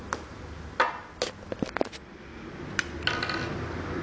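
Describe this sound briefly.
Scattered small clicks and knocks.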